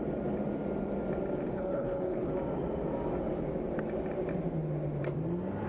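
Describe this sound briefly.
Volkswagen Golf MkII GTI 16v's four-cylinder engine at speed on a race track, heard from inside the cabin.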